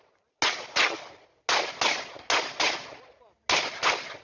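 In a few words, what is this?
handgun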